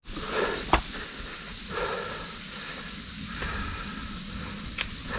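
Insects droning steadily in one high-pitched tone, starting right after a brief dropout under half a second in, with a few faint clicks.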